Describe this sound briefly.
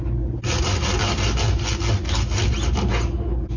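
Crust of a freshly baked loaf of rice bread crackling and scraping as it is handled and broken into.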